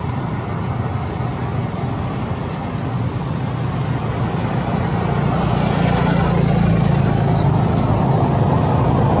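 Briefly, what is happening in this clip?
Road traffic going by: a steady background of vehicle noise.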